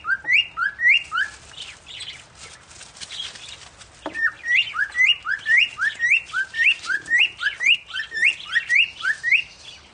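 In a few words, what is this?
bird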